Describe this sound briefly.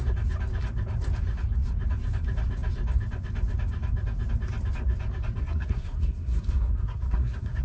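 A nursing mother dog panting steadily with her mouth open.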